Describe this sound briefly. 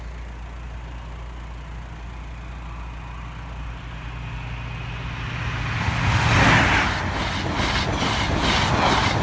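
A High Speed Train with Class 43 diesel power cars passes at speed.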